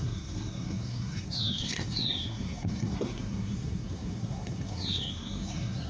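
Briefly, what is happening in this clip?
Outdoor ambience: a steady low rumble under short, high chirps that fall in pitch, mostly in pairs, and a few sharp knocks.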